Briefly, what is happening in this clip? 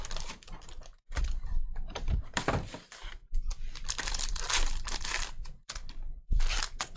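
Cardboard hobby box flaps and foil trading-card packs being handled and torn open, with crinkling and tearing in a series of bursts broken by short silent gaps.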